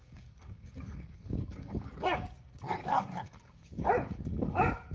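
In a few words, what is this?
dog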